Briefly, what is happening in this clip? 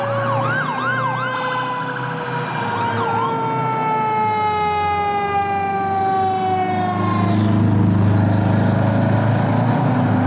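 Fire engine siren on a 1993 Pierce Lance pumper.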